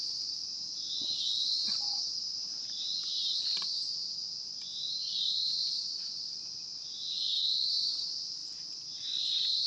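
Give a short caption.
A steady high-pitched drone of forest insects.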